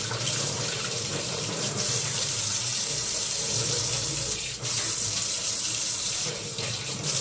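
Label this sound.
water tap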